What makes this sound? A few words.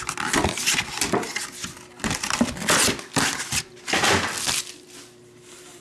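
card packs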